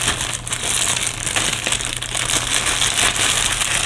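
Clear plastic bag crinkling and crackling continuously as hands pull it open and work the contents loose.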